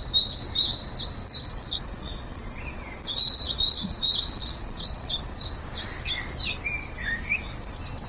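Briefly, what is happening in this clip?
Songbirds singing in long phrases of rapid, high repeated notes, four phrases in all. The first and loudest slides down in pitch as it goes.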